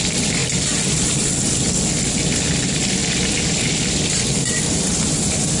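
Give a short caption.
Chicken wings deep-frying in hot oil, a steady sizzle with occasional small crackles.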